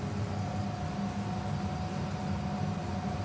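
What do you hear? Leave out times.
Steady low hum of a walk-in cold room's three-fan Buffalo Trident evaporator running.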